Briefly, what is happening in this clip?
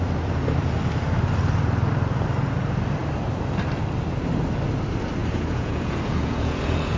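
Steady road traffic noise from vehicles passing on a highway, with scattered sharp knocks and clicks.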